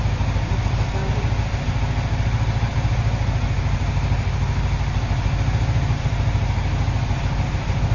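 Yamaha R15 V3's single-cylinder 155 cc engine, fitted with an S2 racing camshaft and a Juken 5 Plus ECU, idling steadily at about 1,600 rpm on a dyno. The sound cuts off abruptly near the end.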